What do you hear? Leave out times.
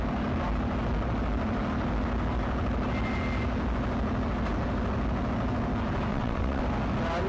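Steady, overloaded din of heavy lorry engines running in slow procession traffic, mixed with crowd voices.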